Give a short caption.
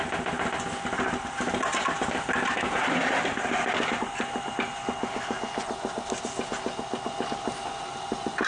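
Vibro Balance Blaze vibration-plate machine running open at low speed: its DC motor drives an off-center shaft through a belt, which sets the platform oscillating. It gives a steady hum with a fast, even rattle and a few louder knocks.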